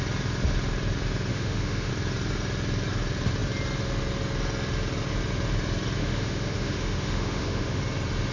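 Steady low background hum with no speech, and a faint click about half a second in.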